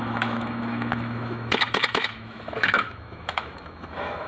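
WE SCAR gas blowback airsoft rifle firing: four sharp snaps of the bolt cycling in quick succession a little under two seconds in, one more shot about a second later, then two faint clicks.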